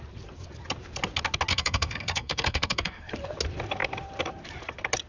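Ratchet wrench clicking in a quick, even run of about nine clicks a second for roughly two seconds, turning a bolt on the steering rack, followed by a few scattered clicks of the tool.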